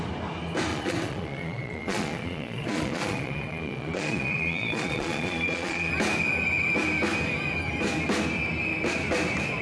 a peacefull and dignified claim for recognition of human rights, supported by many citizens